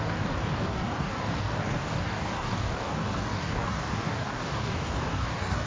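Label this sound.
waterfall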